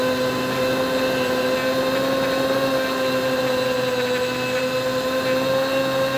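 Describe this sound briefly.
Brushless motors and propellers of a mini carbon-fibre FPV multirotor, heard from on board, droning steadily at one pitch.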